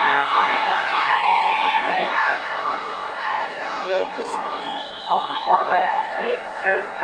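Spectators yelling and cheering during a play, with one voice holding long drawn-out shouts in the first couple of seconds. About five seconds in, a single steady high whistle blast lasts about a second, like a referee's whistle ending the play.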